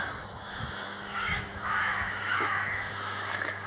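Crows cawing.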